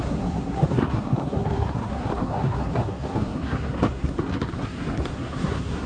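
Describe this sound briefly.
Bass boat under way across choppy water: heavy wind buffeting the microphone over rushing water, with irregular slaps of the hull on the waves.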